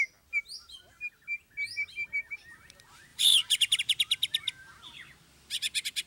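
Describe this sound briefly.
White-rumped shama singing.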